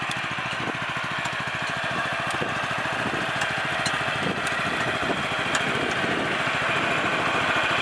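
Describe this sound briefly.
Small gasoline engine on a shed mover running steadily under load.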